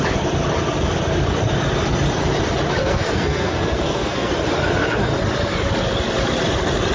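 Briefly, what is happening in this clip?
Steady engine rumble and wind and road noise from a vehicle travelling along a paved highway.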